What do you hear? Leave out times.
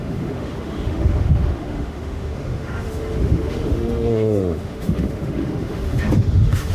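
Outdoor street noise: a steady low rumble.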